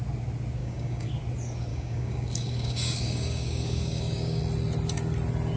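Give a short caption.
Low, steady electrical hum from an amplifier test bench while a car amplifier runs a one-ohm burst test into a dummy load.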